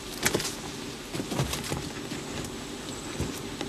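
Irregular scuffs and knocks of footsteps on dirt and loose stone as a person goes into an old gold-mine tunnel, over a steady low hum.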